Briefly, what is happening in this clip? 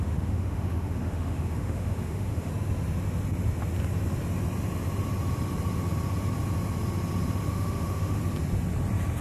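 BMW 740i's V8 engine idling steadily, a constant low rumble.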